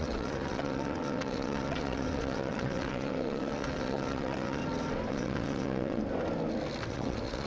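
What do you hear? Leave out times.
Land Rover Discovery engine running steadily as it drives, heard from inside the cabin.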